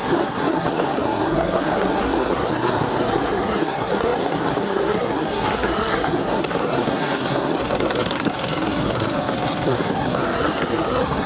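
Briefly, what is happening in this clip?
Go-kart driving at speed, its motor running continuously, the pitch shifting a little through the corners.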